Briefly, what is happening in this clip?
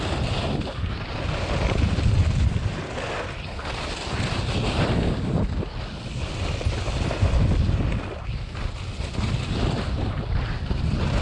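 Downhill skiing heard from an action camera.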